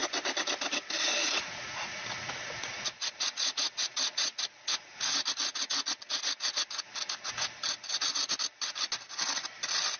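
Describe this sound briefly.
Turning chisel cutting a spinning oak spindle on a wood lathe: a hissing, scraping cut that breaks off and resumes again and again as the tool is moved along the work.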